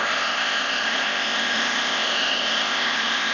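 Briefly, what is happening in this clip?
Electric heat gun running.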